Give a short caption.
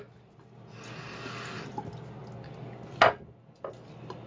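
Water from a tap running briefly into a small bottle cap.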